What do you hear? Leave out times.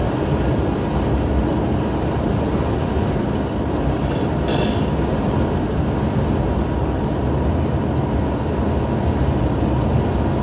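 Car driving along a paved road, heard from inside the cabin: a steady low rumble of engine and tyre noise, with a few faint knocks.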